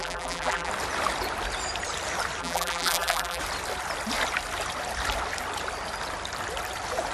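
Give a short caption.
River water flowing, a steady quiet rush.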